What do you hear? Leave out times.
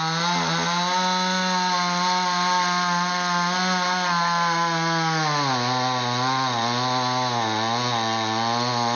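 Chainsaw engine revving up and cutting into a log.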